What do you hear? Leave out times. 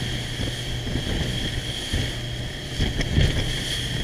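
Motorboat running at speed over open sea: a steady engine drone mixed with water rushing and splashing against the hull, and wind buffeting the microphone. A couple of louder brief thumps stand out now and then.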